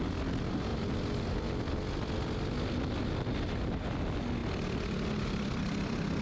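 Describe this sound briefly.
Four-stroke single-cylinder racing kart engines at full race pace. Their pitch climbs as the karts accelerate out of corners and sags when they lift for the next turn, over a steady rush of wind noise.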